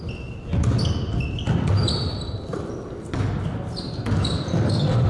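Basketball game play in a gym: rubber-soled sneakers squeaking on the hardwood court in many short, high chirps, with a basketball bouncing, busier from about a second in.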